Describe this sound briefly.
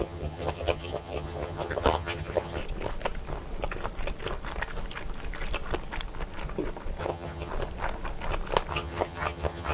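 Close-miked chewing and biting of slices of spicy pressed boneless chicken-feet loaf, with many small crunchy clicks and mouth sounds throughout.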